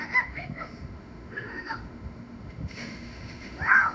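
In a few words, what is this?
child shouting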